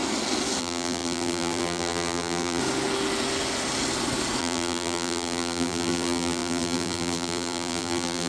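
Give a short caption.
Ryobi 40V brushless cordless snow shovel running steadily under load, its electric motor and spinning paddle humming evenly as it scoops and throws snow.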